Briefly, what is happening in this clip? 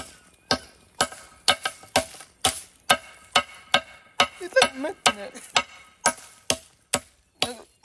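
Claw hammer striking geodes inside a zip-top plastic bag on a concrete step.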